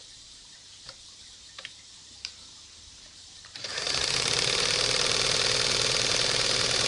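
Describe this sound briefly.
Singer 320K sewing machine running steadily while stitching zigzag seams through a thick leather-like sheet.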